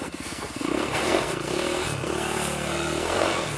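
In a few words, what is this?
motorcycle engine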